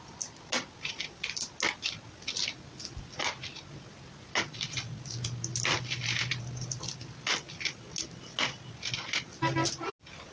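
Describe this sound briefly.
Dried anchovies crackling and snapping as their heads are pinched off by hand, in irregular sharp clicks, with light taps as the fish drop into a plastic tray.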